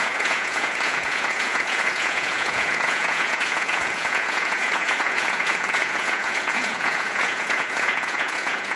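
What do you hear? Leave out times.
Audience applause, steady and unbroken.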